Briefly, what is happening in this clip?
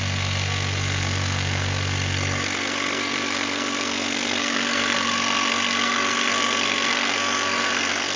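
Engine of a self-propelled hoeing machine running steadily as it works the rows.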